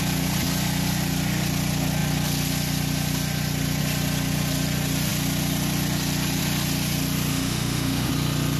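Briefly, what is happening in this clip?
Vacuum cleaner running as its nozzle sucks up broken window glass from a van floor.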